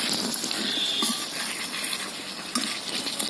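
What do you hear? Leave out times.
Mutton and potato pieces sizzling in hot oil in a black kadai while a metal spatula stirs them, scraping and knocking against the pan at irregular moments. The meat is at the kosha stage, being fried down in oil and spices.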